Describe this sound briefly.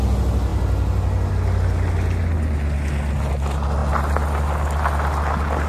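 Square-body Suburban's engine pulling under load as it tows a long log past, a steady low drone.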